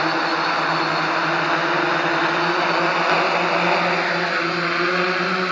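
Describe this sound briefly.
Small quadcopter's electric motors and propellers starting abruptly and spinning up.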